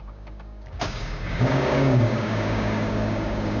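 McLaren P1's twin-turbo V8 starting about a second in, flaring briefly in revs and then settling into a steady idle.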